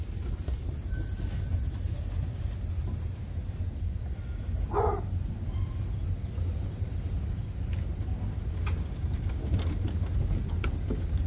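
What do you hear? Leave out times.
A steady low rumble.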